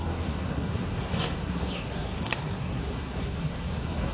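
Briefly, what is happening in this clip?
Steady outdoor background noise with a low rumble, a few faint clicks and some short high chirps.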